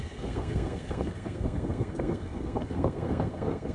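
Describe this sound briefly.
Ocean surf washing around the shallows, with wind buffeting the microphone in a rough, uneven rumble.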